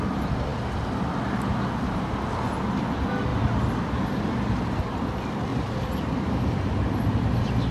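UTA TRAX light rail train standing at the platform, giving a steady low hum and rumble, with city traffic noise around it. A few faint high chirps come near the end.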